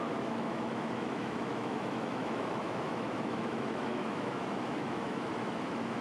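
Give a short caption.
Kyushu Shinkansen 800 series train standing at the platform: a steady hum and whir from its onboard equipment.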